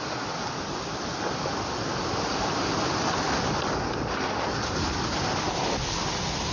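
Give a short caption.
Roar of a waterfall and churning whitewater close around a kayak, loud and steady.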